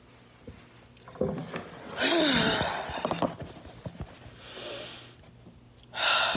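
A phone being picked up and handled close to its microphone, with rubbing and a few quick clicks, and three short breathy noises from the person holding it, the loudest about two seconds in.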